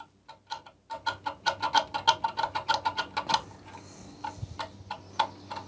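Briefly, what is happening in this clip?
A small points file scraping back and forth across the rusty contact breaker points in the flywheel magneto of a 1966 British Seagull two-stroke outboard, cleaning them so the magneto will spark.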